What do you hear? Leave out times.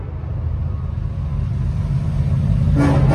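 Norfolk Southern diesel freight locomotive approaching and passing.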